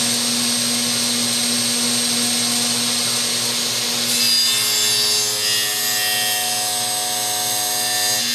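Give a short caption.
Table saw running and cutting through a laminated hardwood bow-riser block.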